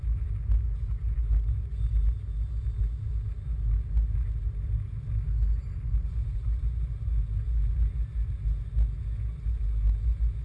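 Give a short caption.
Car driving, heard from inside the cabin: a heavy, fluctuating low rumble of road and engine noise.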